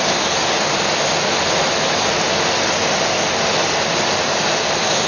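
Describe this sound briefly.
Steady rushing hiss of spray-painting equipment running without a break, with a faint low hum underneath.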